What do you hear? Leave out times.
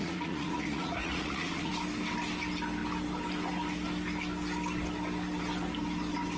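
Wet chewing and lip-smacking of a hot barbecue chicken wing being eaten close to the microphone, with small scattered clicks, over a steady low electrical hum.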